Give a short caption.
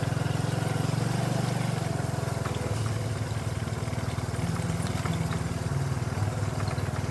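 Small motorcycle engine running at low speed up a broken, potholed road, its pitch rising and falling with the throttle. Knocks and rattles come from the bumps.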